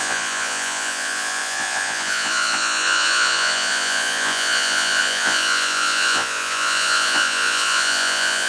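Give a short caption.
Electric facing tool of an HDPE pipe butt-fusion machine switched on and running, its rotating cutter planing the pipe ends.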